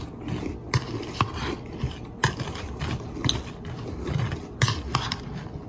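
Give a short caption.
A mouthful of crunchy cereal, Chocolate Chip Cookie Dough Krave mixed with Toast Crunch, chewed close to the microphone.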